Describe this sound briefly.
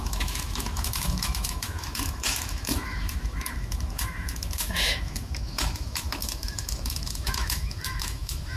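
Firewood crackling and popping in a wood-burning chulha, many sharp irregular clicks, as the fire burns under a pan of heating oil.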